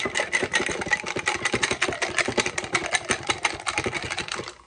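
Ice cubes rattling and clinking against a tall drinking glass as a drink is stirred fast with a stirrer. The quick clinks run in a rapid rhythm and stop just before the end.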